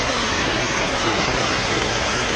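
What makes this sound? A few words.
rushing water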